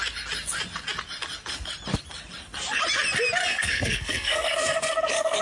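High-pitched laughter, a quick run of repeated ha's. About four and a half seconds in, a steady held tone joins it.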